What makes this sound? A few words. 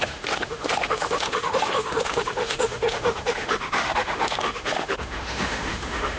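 dog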